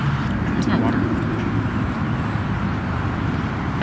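Steady low outdoor background rumble.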